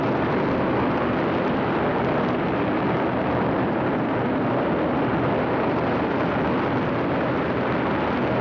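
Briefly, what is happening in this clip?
Korean launch vehicle's 7-tonne-class liquid-propellant rocket engine firing in a ground hot-fire test: a very loud, steady roar that starts abruptly.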